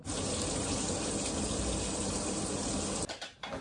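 Water running steadily from a tap, starting and cutting off abruptly about three seconds apart, followed by a few light clicks and knocks.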